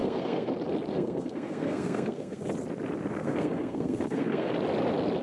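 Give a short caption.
Wind buffeting the microphone in a steady rush.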